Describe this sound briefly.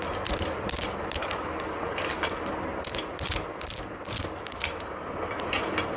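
Dough being rolled out with a wooden rolling pin on a metal rolling board, with bangles on the wrists clinking and jingling in quick bright bursts as the pin goes back and forth.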